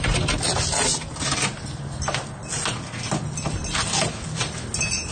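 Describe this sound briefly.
A galah cockatoo chewing, scratching and tearing at a cardboard box with its beak. The box gives dry, irregular crackles and scrapes that come in busy clusters, heard from inside the box.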